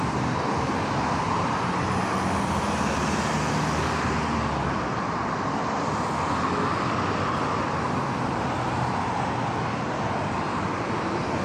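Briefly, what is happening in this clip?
Steady city road traffic: a continuous rush of tyres and engines from cars passing along a busy boulevard, with heavier engine sounds from passing vehicles now and then.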